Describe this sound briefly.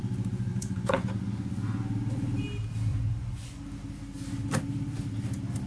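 A low, engine-like drone that swells and dips, with a few light clicks over it.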